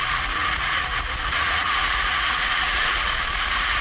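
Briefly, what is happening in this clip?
Toyota FJ Cruiser's supercharged 4.0-litre V6 running steadily as the truck drives along a dirt trail: a constant low drone under an even hiss.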